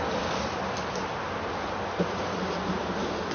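A faint steady buzz, with a few light knocks near the end.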